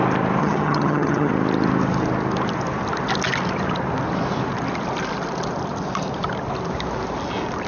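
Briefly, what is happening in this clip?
Canoe being paddled on a river, heard as wind and water noise on a phone's microphone with a few sharp knocks.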